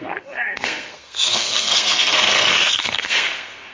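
Consumer firework cake firing: a sharp report just under a second in, then a loud hissing rush of about a second and a half that fades out, with a few sharp pops near the end.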